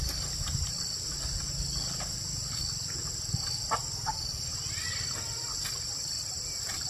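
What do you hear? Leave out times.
Steady insect chorus.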